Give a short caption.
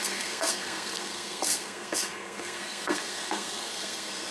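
Steel spoon and small pan clinking and scraping against a stainless steel bowl as hot oil is poured into gram flour and stirred in: a dozen or so short, irregular metal clicks and knocks.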